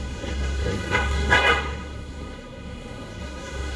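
A vehicle horn honking twice in quick succession, about a second in, two short steady-pitched blasts over a low rumble.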